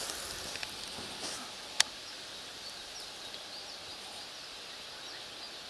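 A few soft rustles of leaves and grass, and a single sharp click about one and a half seconds in. After that there is a faint, steady meadow background with many short, high chirps of small birds.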